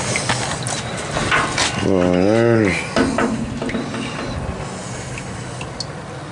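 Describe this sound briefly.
Scattered light clinks and knocks of metal around a wet cast-iron engine block hanging on a chain.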